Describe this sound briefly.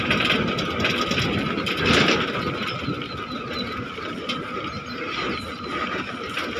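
A bus on the move: steady engine, tyre and wind rush at an open window, with a thin steady whine and scattered knocks and rattles from the body.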